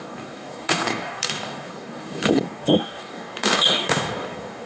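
A volleyball being struck and bouncing on a hardwood gym floor: about half a dozen sharp hits with echo, between about a half and four seconds in. A brief high squeak comes near the middle.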